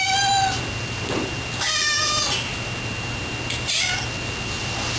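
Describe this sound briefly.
Domestic cats meowing insistently for canned tuna.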